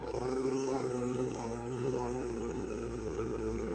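Small tan dog growling in one long, steady, unbroken growl.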